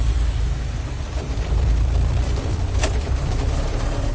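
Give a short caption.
Steady low rumble of a vehicle's engine and tyres on a wet road, heard inside the cabin, with a light hiss over it and a few sharp clicks.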